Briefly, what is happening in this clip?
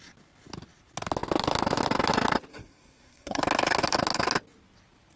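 Hand saw rasping in short runs of strokes, about a dozen bursts with pauses between them, as glued wooden plugs are trimmed flush with the sides of a wooden box. The last few runs are longer.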